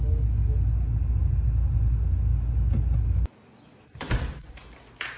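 Steady low road rumble inside a moving car's cabin, which cuts off suddenly about three seconds in. Two short, loud rustling bursts follow near the end.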